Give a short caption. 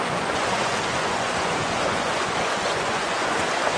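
Mountain stream running.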